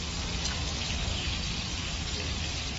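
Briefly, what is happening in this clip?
Steady outdoor background noise with a few faint, short high chirps.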